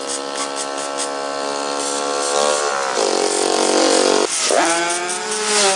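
Handheld electric angle grinder running on steel with a steady high whine. The pitch sinks under load about three seconds in, then climbs back up a couple of seconds later as the load comes off.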